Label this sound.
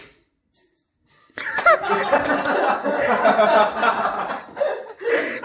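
laughter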